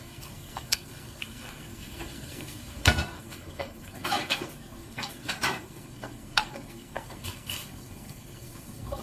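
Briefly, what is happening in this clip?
Metal spoon clinking and scraping against a ceramic soup bowl while eating noodle soup, with short slurps of hot soup and noodles from the spoon. Scattered sharp clicks.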